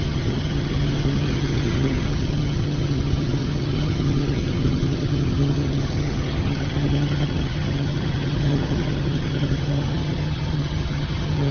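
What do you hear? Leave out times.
1978 Yamaha XS1100E's air-cooled inline four-cylinder engine idling steadily just after a cold start.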